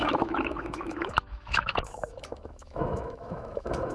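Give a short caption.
Air bubbles streaming underwater.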